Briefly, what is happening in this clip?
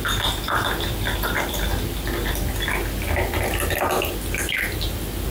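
Tea poured in a thin stream into a glass pitcher: faint splashing and trickling into the filling glass.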